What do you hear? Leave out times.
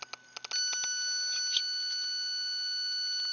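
A quick run of sharp clicks.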